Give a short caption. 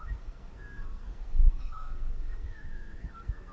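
Several wild birds calling and warbling.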